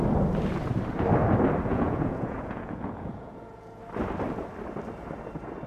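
Thunder in a storm: a loud peal that breaks suddenly and rolls away over about three seconds, then a second rumble about four seconds in.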